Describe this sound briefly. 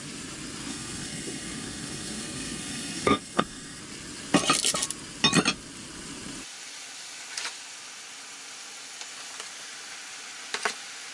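Chopped onions frying in hot oil in a cast-iron skillet on a portable gas stove.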